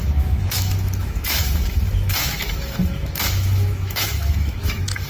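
Six sharp knocks, about one a second, over a low steady rumble.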